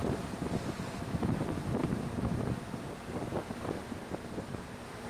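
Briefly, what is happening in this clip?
Wind buffeting the microphone over the rushing water of a container ship's churning wake, with a steady low hum from the ship underneath.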